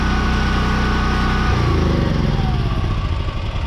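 A-iPower AP5000 portable generator's engine running steadily, then shut off a little under two seconds in, its pitch sliding down and the sound fading as it spins to a stop.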